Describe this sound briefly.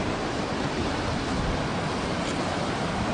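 Steady wind buffeting the microphone, a rough even rumble with no engine or voice in it.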